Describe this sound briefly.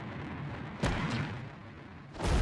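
Lander retro rockets firing with a dense, low rumble.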